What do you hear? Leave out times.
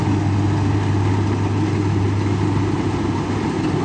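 Kubota DC60 combine harvester's diesel engine running steadily as it harvests rice, a loud, even drone with a deep hum.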